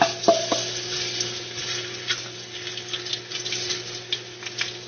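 Sliced garlic sizzling faintly in hot oil in a stainless steel wok, the start of a sauté. A few light clicks of a wooden utensil against the spoon and pan in the first second, over a steady low hum.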